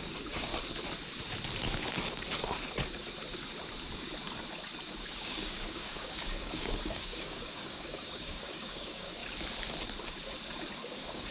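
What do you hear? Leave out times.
A steady high-pitched insect drone, with rustling and scattered sharp snaps of dry leaf litter and twigs.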